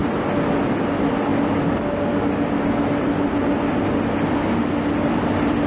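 Israel Railways red double-deck passenger coaches moving past close by: steady running noise with a steady hum.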